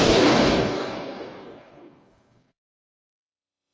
Soundscapes > Other
I&R Esperaza's church - Altar side - OKM1
Subject : An Impulse and response (not just the response.) of Esperaza's church. Popping a balloon on the altar side of the church. Date YMD : 2025 July 12 Daytime Location : Espéraza 11260 Aude France. Recorded with a Soundman OKM1 Weather : Processing : Trimmed in Audacity. Notes : Recorded with both a Superlux ECM 999 and a Soundman OKM-1 Tips : More info in the metadata, such as room size, height of pop and mic.
11260, ballon, balloon, Church, convolution, Convolution-reverb, Esperaza, FR-AV2, FRAV2, Impulse, Impulseandresponse, IR, OKM1, omni, pop, Response, Reverb, Soundman, Tascam